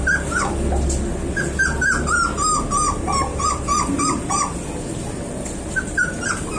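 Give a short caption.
Puppy crying.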